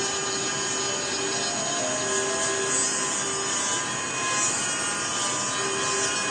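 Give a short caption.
Dremel rotary tool running at low speed with a sanding bit, sanding the shaft of a cane reed pen: a steady motor whine with the rough noise of the bit abrading the reed.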